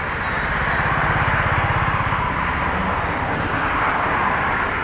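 A motor vehicle passing, its engine swelling from about half a second in and fading near the end, over steady outdoor background noise.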